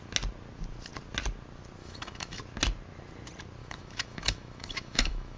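A stack of 2015 Bowman Chrome baseball cards being flipped through by hand: stiff, glossy card stock sliding and snapping against card in irregular clicks, two or three a second.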